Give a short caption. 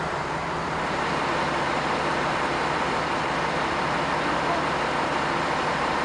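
Heavy machinery diesel engine running steadily.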